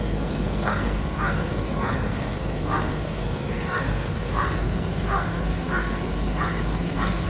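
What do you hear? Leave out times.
Birds calling outdoors.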